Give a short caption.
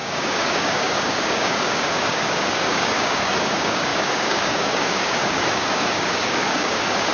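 Whitewater of a mountain river rushing over boulders and logs: a steady, dense rush.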